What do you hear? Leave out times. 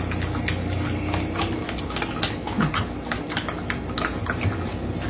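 Chopsticks stirring an egg-and-milk mixture in a small stainless-steel saucepan, with light, irregular clicks and taps of the sticks against the pan.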